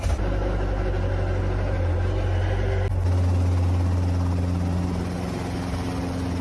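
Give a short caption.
Robinson R22 helicopter's four-cylinder piston engine: a few clicks and knocks.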